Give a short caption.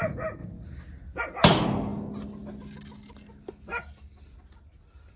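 A dog barks in short bursts.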